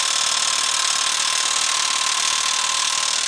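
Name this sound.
impact wrench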